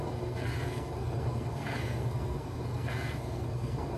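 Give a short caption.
Electrolux Top 8 (LE08) top-loading washing machine running with its cabinet off, most likely in its 700 RPM spin. It gives a steady low motor hum.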